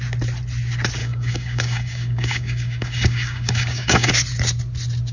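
Magic: The Gathering cards being thumbed through by hand: soft card-on-card slides and light clicks, a few louder ones a little past the middle, over a steady low hum.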